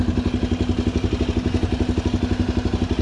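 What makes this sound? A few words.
motorcycle engine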